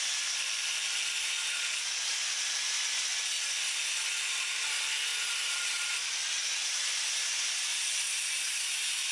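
Angle grinder cutting through a Honda Ruckus scooter's metal handlebar tube, a steady high grinding noise at an even pitch.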